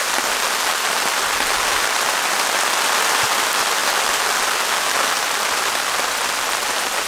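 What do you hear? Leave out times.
Steady rain falling on a camp tarp and the surrounding pine branches, a dense hiss full of small drop ticks.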